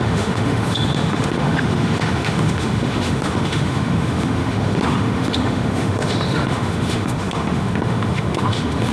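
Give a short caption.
Tennis balls struck by rackets and bouncing on a hard court: short, sharp pops at irregular intervals over steady low background noise, with faint voices.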